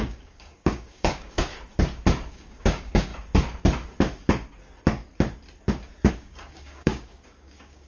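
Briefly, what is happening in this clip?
Heavy punching bag being struck again and again with a tomahawk.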